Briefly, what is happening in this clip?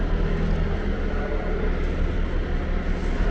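Steady low rumble with no clear start or stop.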